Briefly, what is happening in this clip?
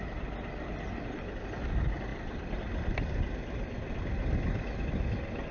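Articulated lorry, a Scania tractor unit pulling a box semi-trailer, reversing slowly: the diesel engine runs steadily at low revs.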